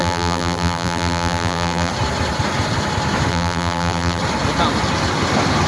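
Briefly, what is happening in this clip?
Busy roadside traffic noise: minibuses and cars driving past, with people's voices in the background.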